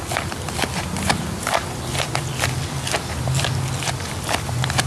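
A wooden stick pounding and crushing mixed wild berries, chokecherries among them, in a plastic tub: sharp, irregular knocks and crunches, about two or three a second.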